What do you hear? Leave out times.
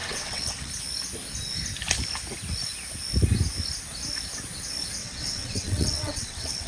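Water buffalo wallowing in a muddy pool.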